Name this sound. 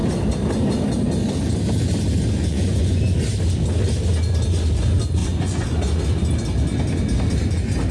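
freight train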